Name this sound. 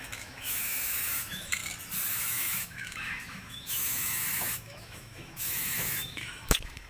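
spray can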